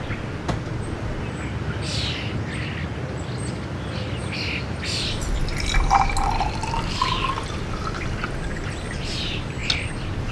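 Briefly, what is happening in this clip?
Liquid poured from a plastic jug into a glass graduate.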